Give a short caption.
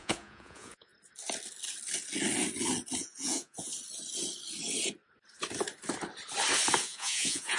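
A FedEx cardboard envelope being handled and torn open along its tear strip.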